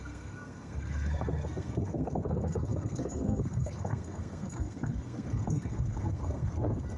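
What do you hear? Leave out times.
Motorcycle riding over a rough track of loose stones: the engine runs under a constant irregular clatter and rattle as the bike jolts over the rocks.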